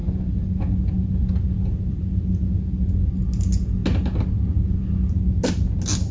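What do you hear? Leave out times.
Light clicking of a hand ratchet with an 8 mm socket driving an OEM screw that holds a mud-flap bracket to the car's side skirt.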